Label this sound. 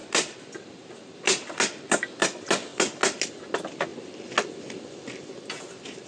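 hammer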